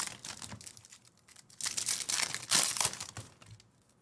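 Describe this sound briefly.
Foil trading-card pack wrappers crinkling and tearing as Topps Chrome packs are ripped open by hand, in irregular bursts with short pauses.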